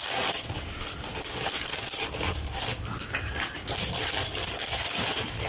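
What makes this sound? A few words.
chip bag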